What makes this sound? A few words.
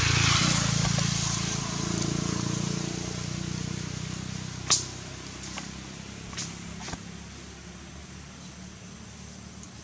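vehicle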